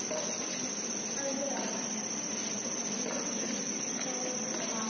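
Crickets chirring in a steady, unbroken high-pitched trill, with faint distant voices underneath.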